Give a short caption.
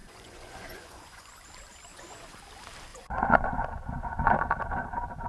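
Muffled underwater sound of a brook heard through a submerged camera.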